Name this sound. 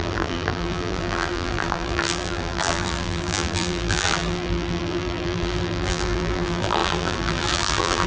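ambient hum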